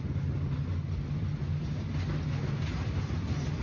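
Roller coaster train running along its steel track, a loud, steady low rumble as heard from a rider's seat.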